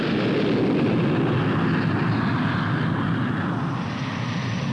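Jet aircraft flying past: a steady rushing jet-engine noise with no clear tone, easing slightly after about three and a half seconds.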